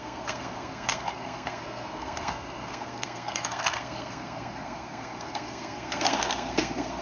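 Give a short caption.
Hard plastic toys clacking and knocking a few times as they are grabbed and handled, over a steady background hum.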